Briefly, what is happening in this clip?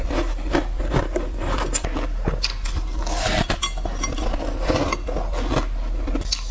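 Frosty white ice being bitten and chewed close to a lapel microphone: a dense, irregular run of loud crunches and crackles.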